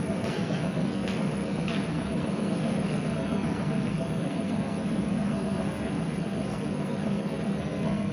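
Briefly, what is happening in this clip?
Drive-shaft balancing machine spinning a drive shaft at about 300 rpm during a measurement run: a steady mechanical hum.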